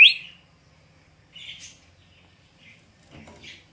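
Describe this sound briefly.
Caged Indian ringneck parakeet.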